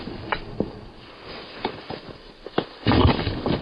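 Footsteps on a stony gravel mountain path: irregular scuffs and crunches of boots on loose stones and rock, with a louder crunch about three seconds in.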